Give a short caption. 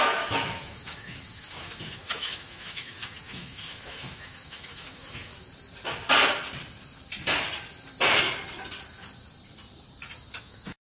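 Steady high-pitched chorus of insects.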